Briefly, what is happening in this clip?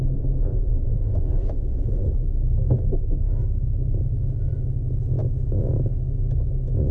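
Chevy Colorado ZR2 pickup's engine running with a steady low rumble, heard from inside the cab on a dirt trail, with scattered light knocks.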